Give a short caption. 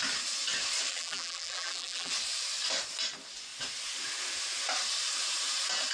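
Beef and onions sizzling as they brown in a stainless steel pot, with a stirring utensil scraping and knocking against the pot about a dozen times at irregular intervals.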